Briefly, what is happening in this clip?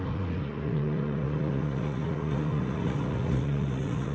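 Front-loading washing machine tumbling wet laundry in water, with the drum motor humming steadily and water sloshing.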